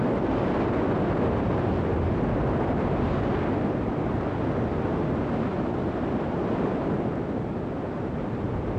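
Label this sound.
surf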